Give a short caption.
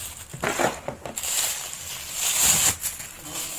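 Thin plastic carrier bags rustling and crinkling as strips of them are pulled and looped together by hand. The rustling comes in two stretches.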